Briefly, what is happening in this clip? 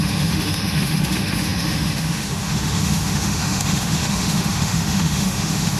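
Hot oil sizzling and bubbling steadily as pieces of karaage deep-fry in a pan. The sound shifts abruptly in tone a few times.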